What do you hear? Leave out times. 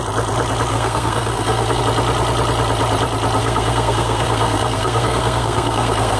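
Mercury Optimax 200 HP outboard, a two-stroke direct-injection V6, started at the key: a short high beep from the warning horn.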